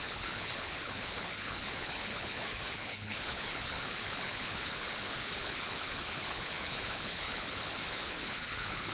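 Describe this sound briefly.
Borewell drilling rig running: a loud, steady hiss of compressed air and spray blowing out of the bore over the rig's engine.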